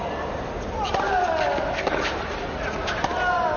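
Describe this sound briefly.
Tennis ball struck and bouncing in a rally, heard as sharp pops over crowd voices and calls.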